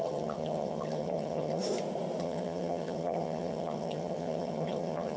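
Wooden spoon stirring a bubbling, flour-thickened chicken-stock sauce in a stainless steel sauté pan: a steady wet simmer with scattered light ticks of the spoon against the pan.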